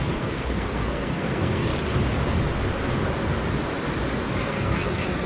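Wind buffeting the microphone, a steady low rush with no distinct knocks or splashes.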